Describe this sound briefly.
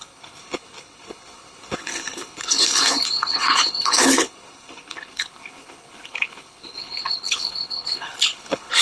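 Close-up eating sounds: chewing of chicken and rice, with many small wet mouth clicks.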